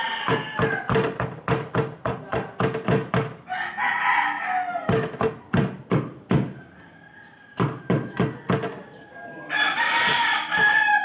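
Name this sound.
cleaver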